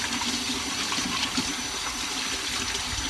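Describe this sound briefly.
Water running steadily from a kitchen tap and splashing over a diffuser lid as the soap is rinsed off.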